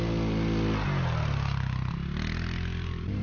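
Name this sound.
ATV engine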